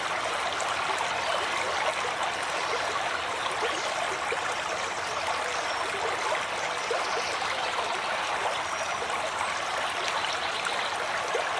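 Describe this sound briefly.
Steady rushing and splashing of river water churned by swimmers' strokes.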